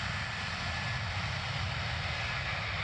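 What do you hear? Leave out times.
Four Progress D-18T turbofans of an Antonov An-124-100 at takeoff power during the takeoff roll.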